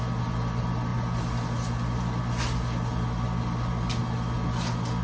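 A steady low electric hum, with a few faint short clicks or rustles.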